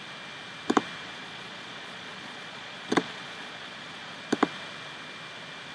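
Three quick double clicks, each a press and a release, of a computer pointing device's button, spaced a second or two apart, over a steady hiss of microphone noise.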